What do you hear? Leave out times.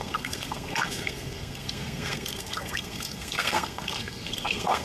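Water trickling and sloshing in a shallow rocky stream, with scattered splashes and knocks as a person in rubber boots steps through it and handles things.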